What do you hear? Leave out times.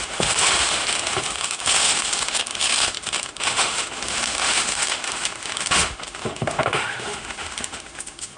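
A black plastic poly mailer bag being handled, crinkling and rustling in irregular bursts, with a few sharper knocks in between.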